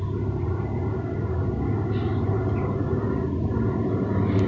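Industrial sewing machine motor humming steadily, getting slightly louder toward the end, with a light click near the end.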